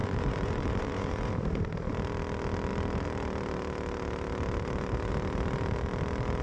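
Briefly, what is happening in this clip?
Racing kart engine at race pace, heard close up from onboard.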